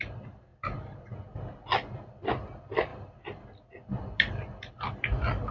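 People eating with their hands: chewing and lip-smacking, heard as a string of short, irregular soft clicks and smacks.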